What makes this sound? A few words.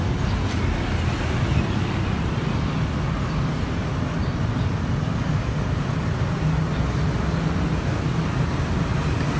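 traffic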